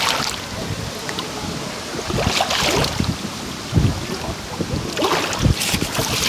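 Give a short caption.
Footsteps and brushing through dry brush and undergrowth: about five irregular bursts of rustling and crunching, with low thumps, over wind noise on the microphone.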